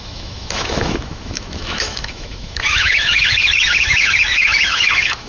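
Spinning reel on a feeder rod whirring steadily as line is wound in, starting about three seconds in, after a brief swish about a second in.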